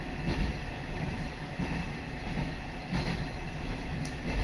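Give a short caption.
Inside a moving diesel railcar: the steady rumble of the engine and wheels at speed, with scattered short clicks from the track.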